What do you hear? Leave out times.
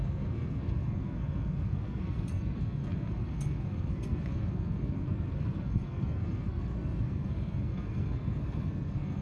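Steady low roar of an Airbus A340's engines and airflow, heard inside the passenger cabin during the descent to land, with a few faint clicks.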